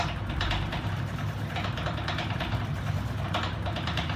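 Home-built magnet 'ornithopter engine' rig, driven by electric motors through a connected bike freewheel ratchet, running: fast, even clicking over a low hum, with louder clattering bursts about every half second.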